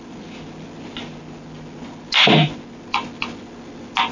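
Light clicks of a stylus tip tapping on a tablet screen while handwriting, a few single and paired taps, with one brief louder breathy noise about halfway through.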